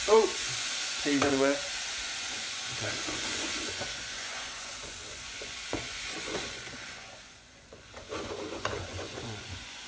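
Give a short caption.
Chopped onion, garlic and courgette sizzling in oil in a frying pan while a spoon stirs them, knocking sharply against the pan now and then.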